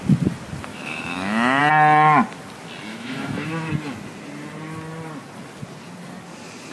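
Cattle mooing: one long, loud moo that rises in pitch and then holds before stopping sharply, followed by two quieter moos. A few brief knocks at the very start.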